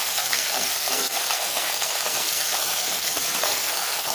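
Chopped onion, garlic, chana dal and dried red chillies sizzling in hot oil in a clay pot as they are stirred with a wooden spatula: a steady hiss.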